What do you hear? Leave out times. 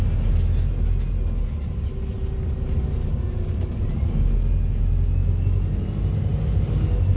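Interior of a Wright StreetDeck double-decker bus on the move: steady low engine and road rumble, with faint whines that rise and fall above it.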